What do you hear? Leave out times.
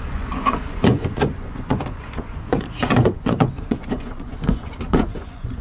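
Hard plastic knocks and clicks as a storage bag is pushed down into a kayak's round deck hatch and the plastic hatch cover is fitted and pressed shut.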